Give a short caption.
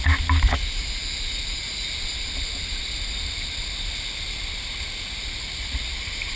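Shallow stream running over rock slabs, a steady hiss of flowing water.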